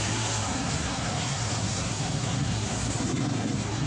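A motor vehicle engine running at low revs, a steady low drone.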